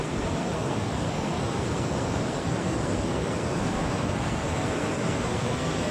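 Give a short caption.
Steady rush of ocean surf mixed with wind on the microphone, an even noise with no distinct knocks or voices.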